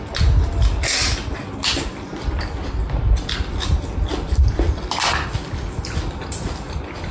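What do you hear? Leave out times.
Close-up eating sounds of a mukbang: chewing and mouth noises as snails and curry are eaten by hand.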